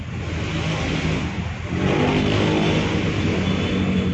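A motor vehicle's engine running, growing louder about two seconds in.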